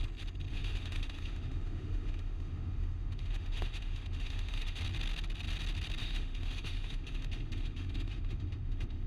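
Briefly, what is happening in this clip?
1987 Shelby GLHS's turbocharged 2.2-litre four-cylinder engine running hard at track speed, its note climbing slowly in several long pulls, under a loud steady rush of wind and road noise.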